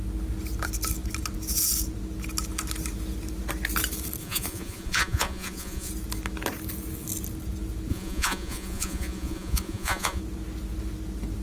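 Small plastic containers handled and opened by hand: scattered sharp plastic clicks and taps, the loudest about nine and a half seconds in, with a brief rustle about one and a half seconds in.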